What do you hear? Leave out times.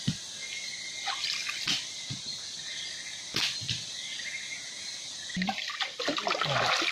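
Water splashing and dripping as a puppy is washed in a ditch with water from a bowl.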